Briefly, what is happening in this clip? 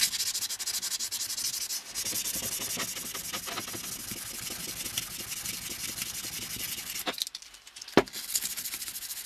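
Sandpaper rubbed by hand over an old cast-iron flat iron.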